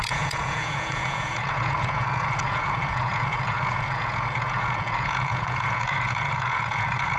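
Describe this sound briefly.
Riding noise picked up by a camera mounted on a road bicycle: a steady rush of tyres on asphalt and air over the microphone.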